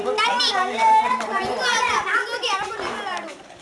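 A group of children shouting and chattering excitedly, several voices at once, dying down near the end.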